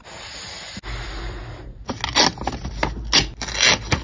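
Fingers rubbing steadily over a sticker on a notebook cover, a soft even scratch. From about two seconds in come loud, crisp rustles and crinkles of paper being handled, several sharp strokes in quick succession.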